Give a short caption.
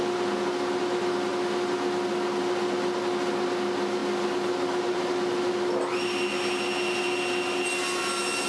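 Table saw running and ripping a wide hardwood board to rough width, a steady motor hum with the noise of the blade in the wood.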